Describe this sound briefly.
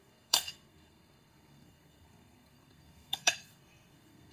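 A metal spoon clinking against a dish while scooping ground beef filling. A faint tap comes first.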